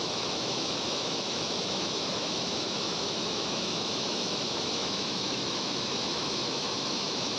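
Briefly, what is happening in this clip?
Steady, loud noise of flour-mill machinery running, with no breaks or changes.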